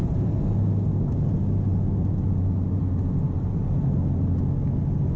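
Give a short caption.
Nissan 370Z's 3.7-litre V6 through a Greddy single RS exhaust and Motordyne ART test pipes, heard from inside the cabin.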